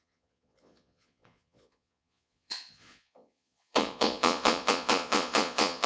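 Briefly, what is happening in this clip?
Claw hammer tapping a steel punch to drive the rotor shaft out of a Timbersled snowbike kit's jackshaft.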